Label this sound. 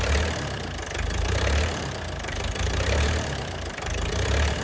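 tractor engine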